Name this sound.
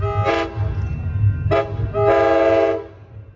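train horn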